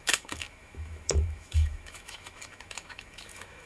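Scissors snipping open a plastic trading card pack wrapper: a couple of sharp clicks with light crinkling, and low thumps from handling about one and a half seconds in.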